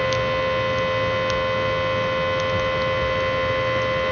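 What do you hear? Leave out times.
Small handheld electric charcoal blower running steadily with an even, high-pitched motor hum as it blows air onto glowing charcoal to get the barbecue fire going.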